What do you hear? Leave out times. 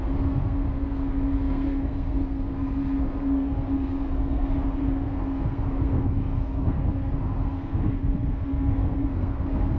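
Wind rushing over the microphone of a camera on a moving bicycle at about 13 mph.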